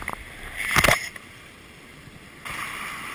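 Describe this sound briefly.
Water splashing and sloshing around a hooked goliath grouper at the surface.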